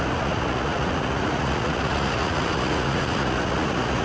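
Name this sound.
surf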